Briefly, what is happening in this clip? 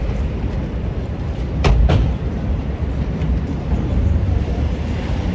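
Street traffic noise: a steady low rumble of vehicles.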